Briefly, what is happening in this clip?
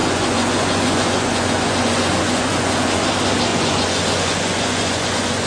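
Corn harvester running in the field: a steady low engine drone under a loud, even rush of machinery noise.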